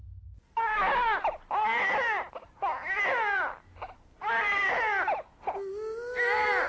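Infant crying, about five cries in a row, each under a second long and rising and falling in pitch.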